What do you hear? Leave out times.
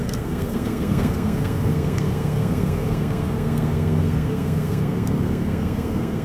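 Inside the cab of a Renault Trucks T 460 tractor on the move: the steady hum of its diesel engine mixed with road noise.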